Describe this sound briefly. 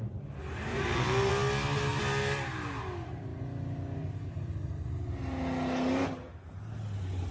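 Cars doing street burnouts one after another: engines revved hard, pitch climbing and falling, over the noise of spinning tyres squealing on the pavement, with the sound breaking off abruptly between clips.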